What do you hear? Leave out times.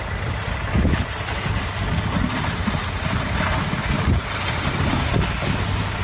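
Low steady rumble of heavy diesel construction machinery idling, with wind buffeting the microphone in a few sharp low thumps.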